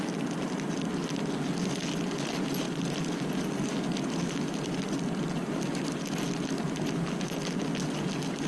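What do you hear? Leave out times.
Clear plastic zip-top bag crinkling as a hand sorts through the loose screws inside it.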